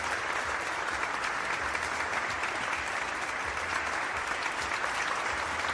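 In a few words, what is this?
applause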